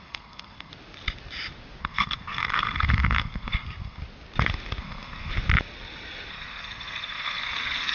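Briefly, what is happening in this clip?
Scrapes and crunches on icy snow and slush.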